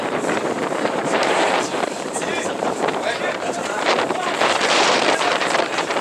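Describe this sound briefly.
Indistinct voices of spectators and players calling out around a rugby pitch, with wind buffeting the microphone.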